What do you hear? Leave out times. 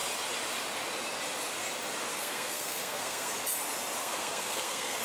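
Intermodal freight cars rolling past, their steel wheels running over the rails in a steady, loud clatter of wheel and rail noise.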